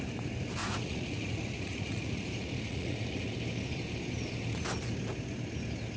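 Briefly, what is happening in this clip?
A vehicle engine idling steadily, with several sharp clicks scattered through.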